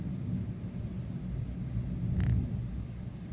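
Thunder rolling: a low rumble that swells, peaks in a sharper crack about two seconds in, then fades.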